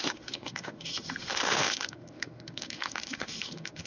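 Trading cards and foil pack wrappers handled on a tabletop: scattered taps and clicks with crinkling, and a longer rustle about one and a half seconds in.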